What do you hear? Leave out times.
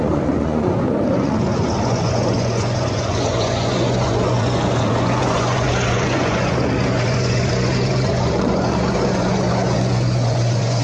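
JF-17 Thunder fighter jet flying past with its single RD-93 turbofan running.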